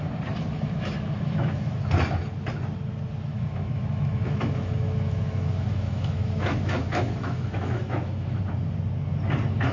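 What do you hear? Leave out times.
Hitachi amphibious excavator's diesel engine running steadily as the machine digs, with repeated knocks and clanks from the boom and bucket working the canal bank.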